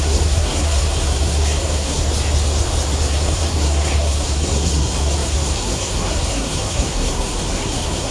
竹北原生林保護區, Zhubei City - In the woods
In the woods, Sound of the Birds, Old-growth forest, Cicada sound
Zoom H2n MS+XY